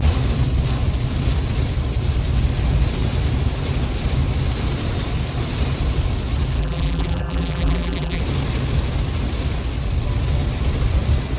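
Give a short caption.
Car cabin noise while driving: a low rumble of engine and tyres.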